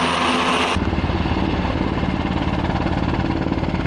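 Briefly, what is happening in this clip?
A light turbine helicopter flying overhead, its turbine whine and rotor running steadily.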